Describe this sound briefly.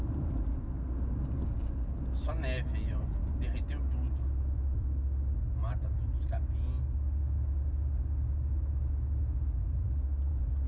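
Steady low rumble of a car's engine and tyres on the road, heard from inside the cabin while driving.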